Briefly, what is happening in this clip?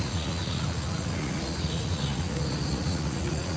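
Steady chirring of insects, with a few short falling calls now and then.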